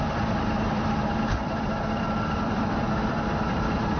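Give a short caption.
MTU Friedrichshafen 20V4000 twenty-cylinder diesel prime mover of a CRRC SDA1 locomotive running steadily, heard from inside its engine room, with a strong steady hum.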